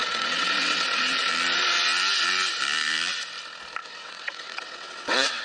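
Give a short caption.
Off-road dirt bike engine heard from on board while riding, revving up and down with the throttle, its pitch climbing and falling several times.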